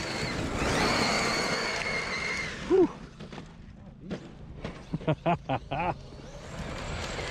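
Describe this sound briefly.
Traxxas Maxx Slash RC short-course truck running flat out on 6S: a high electric motor whine over the rush of tyres on dirt and gravel.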